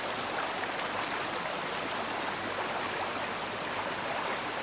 Heinerscheid, Luxemburg - Kalborn, Kalborn Mill, small stream
An einem kleinen Bach der die Aufzuchstation in der Kalborner Mühle mit Wasser versorgt und dann in die Our fliesst.
At a small stream that provides water for the research and breeding station at the Kalborn Mill and then flows into the river Our.
Luxembourg, 6 August 2012